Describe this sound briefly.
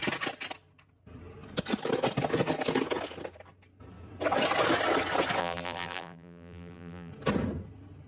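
A car tyre rolling over and crushing objects.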